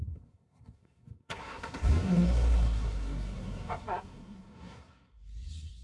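A car sound: a sudden rush of noise about one and a half seconds in, then a loud low rumble that fades over the next few seconds. Two short horn-like toots come about four seconds in.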